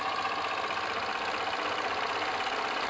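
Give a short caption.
PM Research glass Stirling engine running fast and freely with the Baker fan's belt load slackened.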